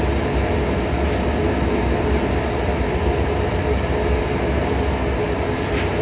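Steady running noise inside a ScotRail Class 334 electric multiple unit on the move: a continuous low rumble of wheels on rail with a faint steady hum.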